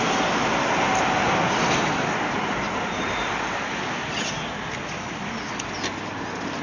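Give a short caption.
Distant, steady rumble of the Boeing 747SP's four turbofan engines at taxi power, swelling and fading slowly as the aircraft moves and turns, with a few faint clicks.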